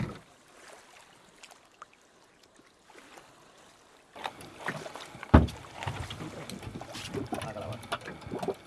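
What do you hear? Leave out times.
Dull knocks and thumps aboard a small fishing boat.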